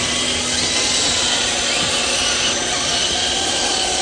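Electric motor and gear drive of an RC crawler truck whining, a high thin whine over a steady hiss, its pitch stepping up and down slightly with the throttle.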